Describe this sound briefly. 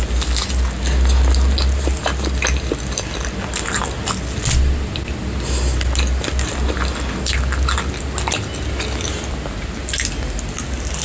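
Close-miked mouth sounds of a person biting into and chewing a slice of cream sponge cake, with many small wet clicks throughout.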